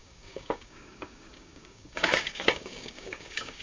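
Folded paper instruction leaflet being handled and leafed through: paper rustling and crinkling in short scattered strokes, sparse at first and busier from about halfway through.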